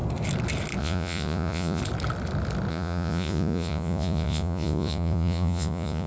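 A cat eating wet food from a small plastic tray: irregular wet clicks and smacks of chewing and licking, over a steady low rumble.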